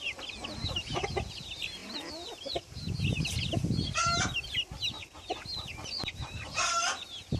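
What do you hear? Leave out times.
A flock of young chickens peeping continuously in short high chirps.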